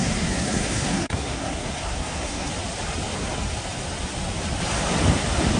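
Rough surf breaking and washing up a sandy beach in a steady roar of waves, with wind buffeting the microphone.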